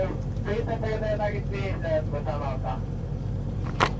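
A man's voice, drawn-out and hesitant, for about the first two seconds over a steady low hum, then a sharp click at the end.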